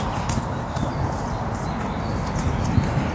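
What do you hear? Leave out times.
A football being dribbled through markers on artificial turf: light thuds of the ball touched by foot among quick running steps.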